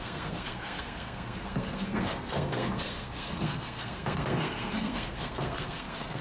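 Paper towels scrubbing loosened spray-paint graffiti off the face of a metal road sign: an uneven rubbing with a few louder, sharper strokes, the strongest about a third and two-thirds of the way through.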